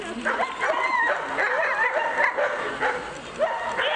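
German Shepherd Dog giving repeated high-pitched barks and whines at the protection helper, each call bending up and down in pitch.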